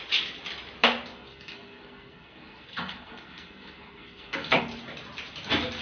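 Short, sharp knocks and clicks of a metal lever-handle lockset being handled and fitted against a wooden door: about half a dozen separate knocks, the loudest about half a second in and several more in the last two seconds.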